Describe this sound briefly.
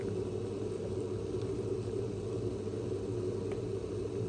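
A loud, steady mechanical whir over a low hum.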